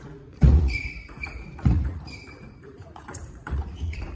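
Table tennis rally: the celluloid ball ticking off bats and table about twice a second, with two heavy thuds early on from the players' feet on the hall floor.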